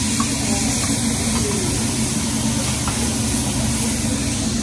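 Food sizzling on a hot hibachi teppan griddle, giving off steam in a steady hiss over a constant low hum.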